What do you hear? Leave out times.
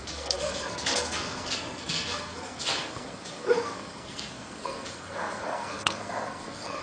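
Rustling, swishing and light knocks as a young cat leaps and bats at a feather wand toy, with a few short animal calls among them.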